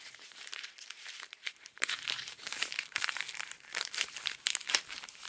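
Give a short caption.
Yellow wrapping paper crinkling and tearing as a small package is unwrapped by hand.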